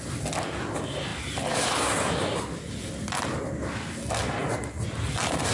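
Dry, grainy red dirt poured from cupped hands onto a bed of the same dirt, a few times over, each pour a short hissing rush of falling grains.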